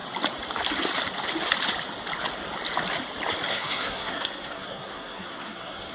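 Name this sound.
river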